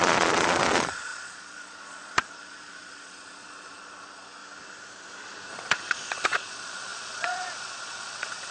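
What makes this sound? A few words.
freefall wind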